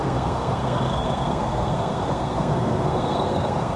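Outdoor ambience: a steady low rush, with a thin high-pitched trill that sounds on and off several times.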